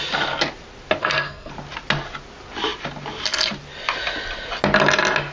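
Plastic LEGO bricks clicking and clattering as a section of a brick-built model is pulled off and handled, with several sharp separate clicks.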